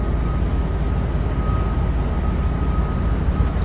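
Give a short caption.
Steady low rumble inside a parked van's cabin, with a faint steady high-pitched whine running through it.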